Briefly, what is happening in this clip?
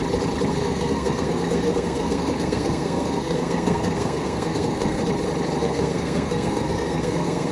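2003 Mercury 3.3 hp two-stroke outboard motor running steadily at low revs.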